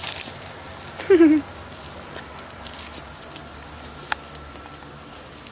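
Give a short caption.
Puppy chewing and nosing at gravel, small pebbles clicking and crunching in scattered bursts.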